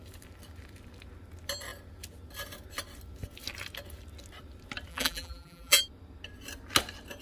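Slotted metal spatula clinking and scraping against a slow cooker's crock while being worked under a cooked whole chicken: a few scattered clinks, the two loudest about five and a half and six and a half seconds in.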